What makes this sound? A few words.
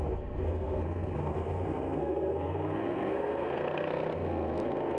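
4WD engine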